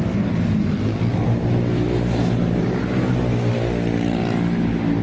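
A motor engine running steadily nearby, a loud even hum with a slight waver in pitch.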